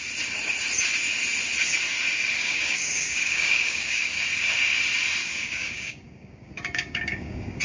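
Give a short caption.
Strong, steady hiss of a pressurised jet from a hose held against the pump head of a portable electric power sprayer.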